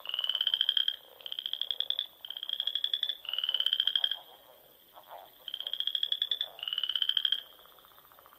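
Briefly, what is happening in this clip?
Purple frog calling.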